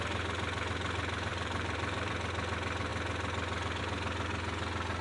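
Sonalika S50 tractor's three-cylinder direct-injection diesel engine idling with a steady, even drone.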